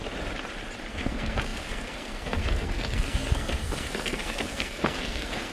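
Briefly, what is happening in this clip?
Mountain bike ridden over a rough, rocky trail: tyres crunching over dirt and rock, with frequent sharp clicks and rattles from the bike, and wind rumbling on the microphone.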